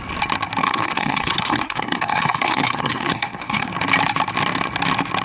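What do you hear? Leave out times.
Mountain bike rolling along pavement: steady tyre and wind noise with constant rattling and clinking from the bike, its springer dog attachment and the harness clips.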